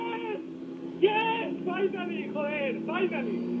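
Racing driver's team radio played through a TV speaker: a man's voice in several high-pitched, emotional shouts with no clear words, over a steady low drone.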